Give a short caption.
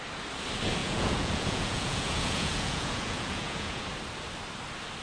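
Surf.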